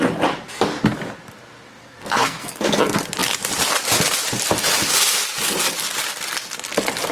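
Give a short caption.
Cardboard trading-card box being torn open by hand: tape peeled off and cardboard ripping and rustling in irregular bursts.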